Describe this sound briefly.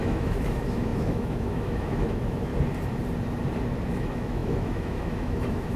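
Cabin noise of a Taiwan Railways EMU800 electric train running at speed.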